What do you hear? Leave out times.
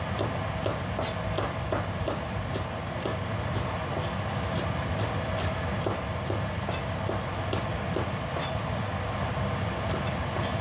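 Kitchen knife slicing small chilies on a cutting board.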